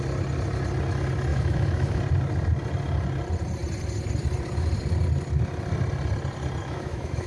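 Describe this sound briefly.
Fishing boat's engine running steadily while under way, a strong low hum over a steady rush of water and wind.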